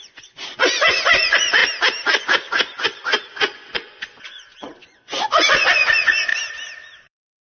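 Rapid, rhythmic high-pitched laughter, about four to five laughs a second, in two runs with a short silent break between them, starting again about five seconds in.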